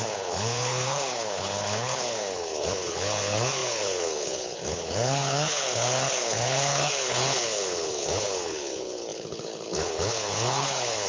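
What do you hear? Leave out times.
Stihl MS 170 two-stroke chainsaw cutting through a fallen balsam fir trunk.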